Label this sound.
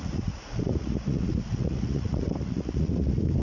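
wind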